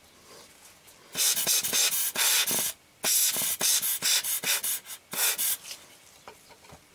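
Rubber hand air blower puffing air over a glass lens element to clear off dust. About a dozen quick hissing puffs come in two runs, with a short pause near the middle.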